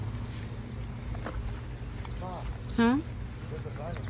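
Steady high-pitched drone of insects singing in the summer garden, unbroken throughout.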